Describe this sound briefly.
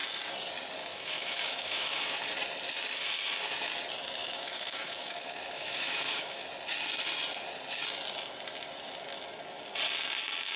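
Electro-polishing brush sizzling and hissing against a brass workpiece as the electrolyte in it boils off to steam under the current. The hiss swells and fades in spells as the brush is worked over the metal. It is a sign of the brush heating fast on a highly conductive metal like brass.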